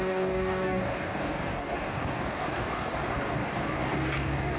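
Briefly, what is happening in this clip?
Diesel engine of a Freightliner M2 bucket truck running to drive the Altec boom's hydraulics.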